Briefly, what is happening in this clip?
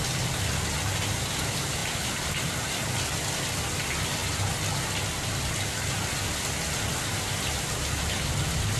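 Heavy rain falling steadily: a dense hiss of countless drops with a low rumble underneath.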